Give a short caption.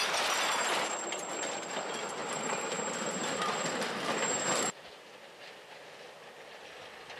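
A gravity-run train of narrow-gauge slate wagons rolling past with no locomotive: a steady rumble and clatter of iron wheels over the rail joints.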